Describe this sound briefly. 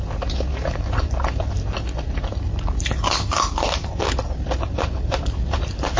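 Close-up chewing of rice and egg curry, with many small wet mouth clicks.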